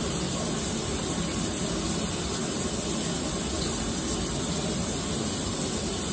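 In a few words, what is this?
hiss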